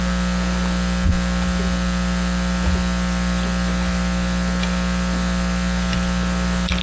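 Steady electrical mains hum with no speech, with one faint low thump about a second in and a few sharp clicks and knocks near the end.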